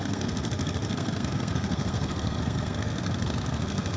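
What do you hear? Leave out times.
A boat engine running steadily, a low, even engine sound with a fast pulse that does not change in pace or loudness.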